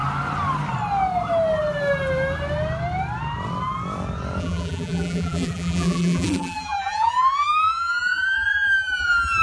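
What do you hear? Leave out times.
Several American police car sirens sounding at once, overlapping and switching between a fast yelp and a slow rising-and-falling wail.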